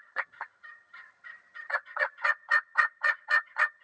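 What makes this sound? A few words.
turkey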